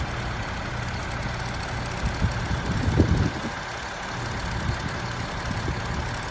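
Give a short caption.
Ford F750 truck engine running steadily, powering the hydraulics of a truck-mounted boom as it is raised and lowered.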